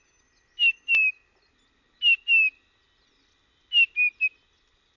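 Grey-headed bullfinch calling: short, clear, downslurred whistles given in pairs three times, then a group of three near the end.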